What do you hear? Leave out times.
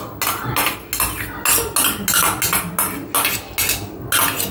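Stainless steel bowl of curd being knocked and scraped to empty it into a mixing bowl: a quick run of sharp metal clinks and clatters, a pause.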